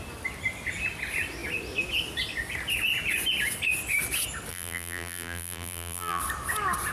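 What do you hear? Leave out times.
Small songbirds singing in woodland in separate phrases.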